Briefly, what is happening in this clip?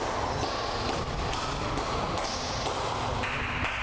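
Celluloid table tennis ball bouncing and tapping, a scatter of light, irregular ticks over a steady background noise of the hall.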